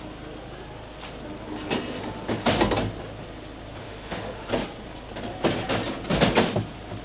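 Metal stretcher tray pushed into the metal rack of a fire-brigade van's rear compartment, clanking and rattling. Two bursts of clatter come, about three seconds in and again around six seconds in.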